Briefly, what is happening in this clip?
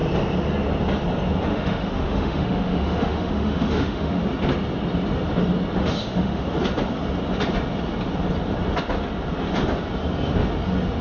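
Passenger train coaches rolling past close alongside: a steady rumble of wheels on the rails.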